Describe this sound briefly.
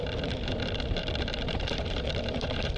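Cyclocross bike ridden at speed: a steady tyre hum with wind rushing over the camera.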